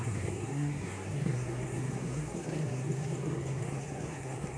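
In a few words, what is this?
frying pan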